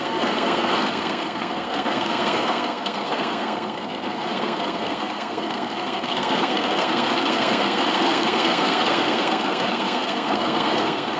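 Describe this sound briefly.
Heavy rain falling on a car's roof and windows, heard from inside the cabin.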